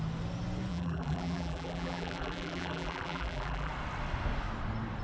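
A car's engine accelerating away, its pitch climbing steadily for about three seconds and then falling back, over steady road and traffic noise.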